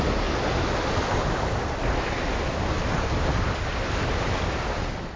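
Wind buffeting the microphone over the wash of surf breaking on a rock shelf: a steady, loud rush with a heavy low rumble that dips briefly near the end.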